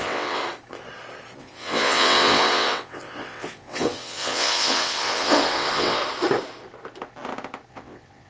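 Breath blown into a latex balloon to inflate it: several long, breathy blows, the last lasting about three seconds, then a few faint ticks near the end.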